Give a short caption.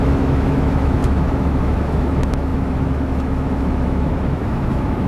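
Cabin sound of a 1975 Cadillac Sedan DeVille's 500-cubic-inch V8 and tyres: a steady low rumble with a hum that fades as the car slows off the highway.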